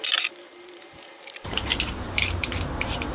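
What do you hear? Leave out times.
Small wooden clamp parts and metal T-bolts being handled, picked up and set down on a plywood workbench.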